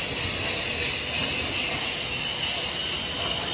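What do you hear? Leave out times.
Steady machine-shop din from a large manual lathe turning a big spoked wheel: an even, continuous hiss and rumble with no separate knocks.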